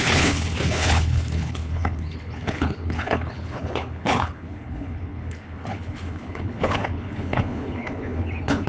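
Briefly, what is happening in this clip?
Thin clear plastic bag crinkling and crackling loudly as a plastic face mask is handled and pulled out of it, full of sharp crackles.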